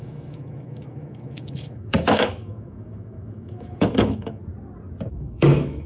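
Sharp knocks of metal parts set down on a hard tabletop: GY6 starter motors and the tools or bolts from their disassembly. There are three clear knocks, at about two, four and nearly five and a half seconds in, and the middle one is a quick double.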